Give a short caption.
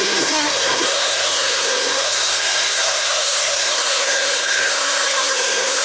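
Corded electric drill running as it bores into floor tile, its motor whine dipping in pitch several times as the bit bites.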